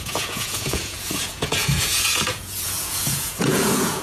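Handling noises from a plastic Blu-ray case on a desk: soft rustling and scraping with a scatter of light taps and clicks, louder in the second half.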